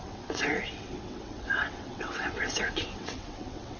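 A person whispering a few short phrases, with hissing s-sounds.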